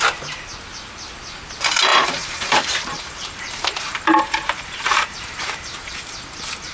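A few scattered clinks and short scrapes of hard objects striking and sliding against each other, the loudest about two seconds in, with smaller ones over the next few seconds.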